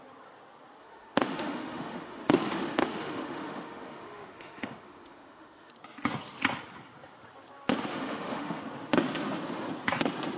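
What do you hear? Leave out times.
Aerial firework shells bursting overhead.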